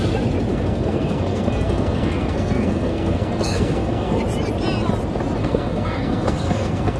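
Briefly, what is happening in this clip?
Steady rumble of a miniature ride-on train's cars rolling along the rails, heard from an open passenger car, with riders' voices over it.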